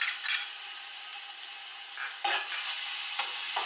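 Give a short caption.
Ginger-garlic paste sizzling in hot oil in a metal pot. A metal spatula scrapes and knocks against the pot several times as it is stirred.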